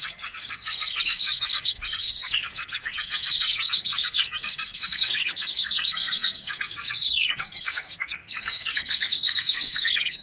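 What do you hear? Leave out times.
Dense chorus of many small songbird species chirping and trilling over one another: a mixed bird-lure (pikat) call recording. Fast high trills and chirps overlap with no break.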